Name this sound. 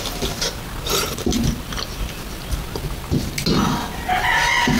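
rooster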